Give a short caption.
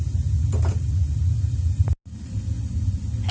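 Scattered metal clicks and clinks of a two-pin flange spanner, flange nut and discs being handled while an angle grinder's disc is swapped, over a steady low hum.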